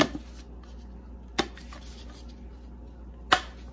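Three sharp kitchen clicks, one just after the start, one about one and a half seconds in and one near the end, from handling a seafood seasoning container and measuring spoon while the seasoning is added to a flour batter.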